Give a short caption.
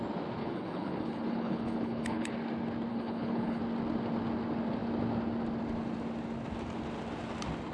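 Steady rain and engine noise heard from inside a vehicle.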